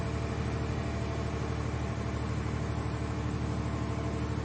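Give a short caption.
Mobile car baler's power unit running steadily with several even tones while its hydraulic grapple crane lifts a scrapped car over the press chamber.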